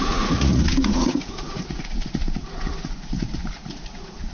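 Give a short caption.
A caver moving over cave rock.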